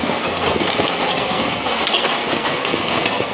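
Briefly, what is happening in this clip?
Toyota Land Cruiser 4.5 VX driving along a dirt track: tyres crunching over dirt, stones and leaves, with many small ticks and crackles of grit, under rushing wind on the phone's microphone.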